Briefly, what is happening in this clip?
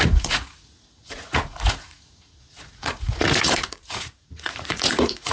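Hands squishing, stretching and poking a clear slime mixed with clay, giving irregular runs of sharp crackling pops and clicks with brief pauses between them.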